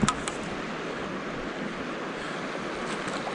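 Creek water rushing steadily, with a short knock about a third of half a second in.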